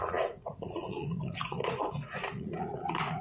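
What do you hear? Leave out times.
Close-up mouth sounds of eating: chewing a mouthful of rice with wet lip smacks and many quick clicks.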